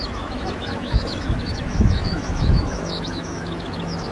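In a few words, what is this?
birds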